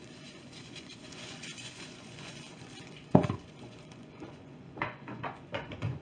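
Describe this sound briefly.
Plastic oven roasting bag crinkling as it is handled around a turkey, in several stretches, with a few sharp knocks on the counter.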